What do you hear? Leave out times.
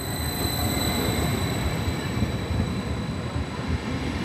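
Westbahn Stadler KISS double-deck electric multiple unit pulling out past the platform.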